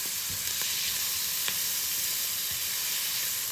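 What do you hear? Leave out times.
Spam and kkakdugi fried rice sizzling in a frying pan as it is stirred with a utensil.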